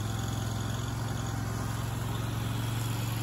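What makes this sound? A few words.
band sawmill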